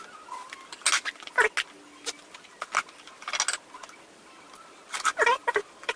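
Scissors snipping and scraping at the seal tape on a cardboard product box, with the box being handled. The result is irregular sharp clicks and short scratchy rustles, the sharpest about a second in and a denser run near the end.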